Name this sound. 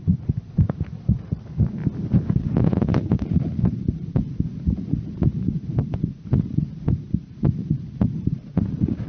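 heartbeat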